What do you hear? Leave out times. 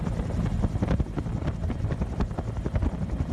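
Bell UH-1 "Huey" helicopter in flight, heard from aboard: its two-bladed rotor and engine make a loud, steady drone that does not change.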